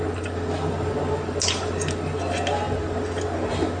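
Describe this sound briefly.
Eating ice cream with a metal spoon: scattered sharp clicks and scrapes of the spoon in a plastic tub, with soft mouth sounds of eating, over a steady low hum.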